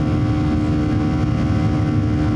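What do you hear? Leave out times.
Boeing 737-800's CFM56-7B jet engines running steadily, heard from inside the passenger cabin: a loud, even drone with several held tones over a deep rumble.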